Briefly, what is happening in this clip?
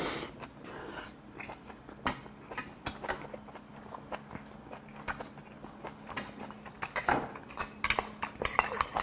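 Close-miked chewing and smacking of braised pork back ribs with kimchi and rice. A wooden spoon clinks and scrapes against a small stainless steel rice bowl.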